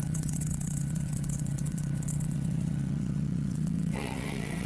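Gas-engine pressure washer running steadily, its high-pressure water spray hissing and spattering against a riding mower's body. About four seconds in the spray sound changes to a steadier hiss while the engine carries on.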